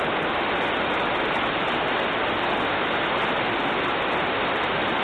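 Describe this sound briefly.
Loud, steady rush of water, as from floodwater pouring or a downpour.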